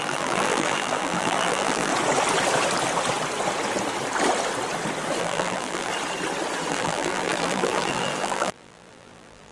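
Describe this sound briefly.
Running water, a steady rushing stream sound.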